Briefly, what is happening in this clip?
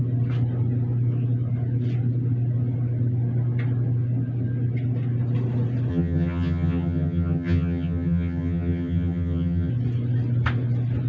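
A steady low hum, unchanging throughout, with a few faint sharp clicks.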